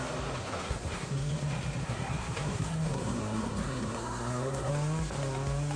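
Rally car engine at full throttle on the approach, its pitch falling and rising through gear changes. About halfway through it wavers up and down as the car slides around a hairpin bend.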